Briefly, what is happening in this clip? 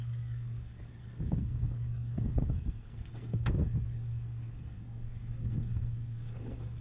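Gusty wind rumble on the microphone of an open boat over a steady low hum, with a few sharp clicks and knocks.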